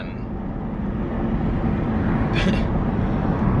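Steady low road and engine rumble inside the cabin of a moving car, with a brief breathy sound about two and a half seconds in.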